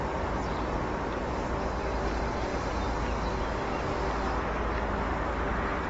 Żołnierska, Olsztyn, Poland - Obserwatorium - Północ
Recorded during audio art workshops "Ucho Miasto" ("Ear City"):